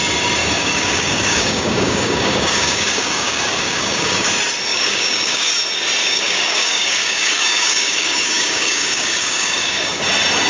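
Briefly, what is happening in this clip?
Loaded freight cars of a mixed manifest train rolling past close by, their steel wheels squealing against the rails in several steady high-pitched tones over a continuous rumble and clatter.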